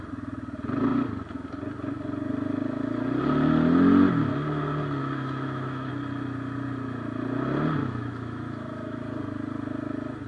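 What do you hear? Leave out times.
Kawasaki Brute Force 300 ATV's single-cylinder four-stroke engine under way, its revs rising and falling repeatedly with the throttle.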